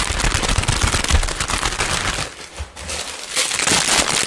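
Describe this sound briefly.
Plastic packaging crinkled and crumpled fast and hard right at a microphone: a dense, loud crackle of sharp snaps.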